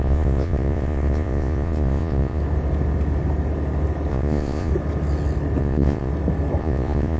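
Boat engine running with a steady low drone.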